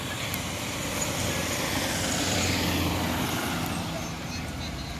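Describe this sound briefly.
Steady low engine hum and road rumble of a moving car, heard from inside it.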